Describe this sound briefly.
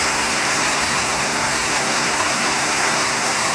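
Small waterfall cascading over rocks into a rocky stream: a steady, hissing rush of falling and splashing water.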